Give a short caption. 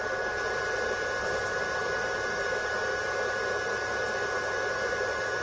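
Steady whirring hiss of a running cooling fan, with a constant high whine over it and no change in speed.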